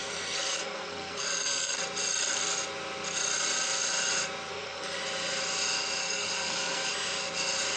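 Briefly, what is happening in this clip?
Wood lathe running with a steady motor hum while a skew chisel cuts beads into a spinning walnut spindle, the scraping hiss of the cut coming and going in passes with brief pauses.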